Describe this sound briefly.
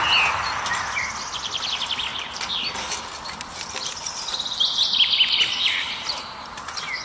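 Songbirds singing in repeated chirping and trilling phrases with short pauses between them, over faint outdoor background noise.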